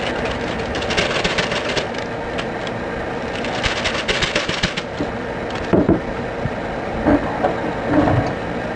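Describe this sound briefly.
A utensil clatters rapidly against a stainless steel mixing bowl in quick runs of clicks while brownie batter is stirred.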